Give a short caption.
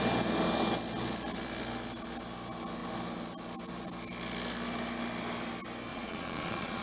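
Table saw running with its blade cutting through a cedar board pushed through with a push block.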